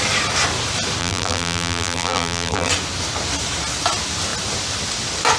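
Sliced bell peppers and onions sizzling on a hot flat-top griddle while metal spatulas scrape and clack against the steel as they are stirred. The loudest strike comes about three seconds in, and two more come close together near the end.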